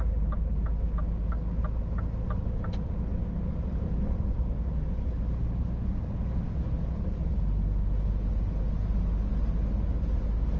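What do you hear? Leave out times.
Scania S500 truck's engine and road noise heard from the cab while driving, a steady low rumble.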